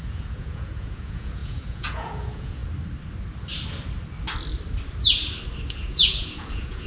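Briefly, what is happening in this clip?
Garden ambience: insects droning steadily on a high pitch over a low rumble.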